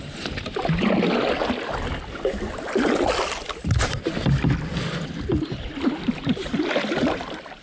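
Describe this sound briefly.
Kayak paddles dipping and splashing in river water in irregular strokes.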